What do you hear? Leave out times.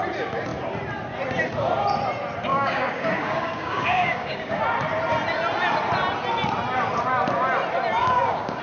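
Basketball bouncing on a gym floor during play in a game, over a steady hubbub of indistinct voices from players and spectators.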